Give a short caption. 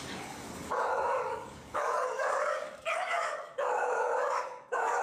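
Five-month-old boxer puppy barking repeatedly.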